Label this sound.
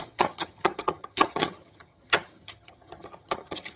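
parrot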